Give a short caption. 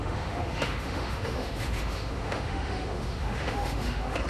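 Large kitchen knife slicing cooked pig offal on a round wooden chopping block, the blade knocking on the wood at irregular intervals. Birds calling faintly in the background.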